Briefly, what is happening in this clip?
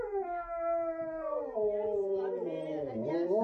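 Husky-type dog 'talking'.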